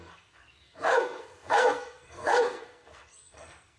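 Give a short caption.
A dog barking.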